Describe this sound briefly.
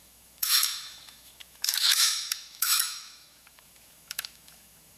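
A Bulgarian Makarov pistol being worked by hand: a dozen or so sharp metallic clacks and snaps in short groups, as the slide is pulled back and let snap forward and the parts are cycled.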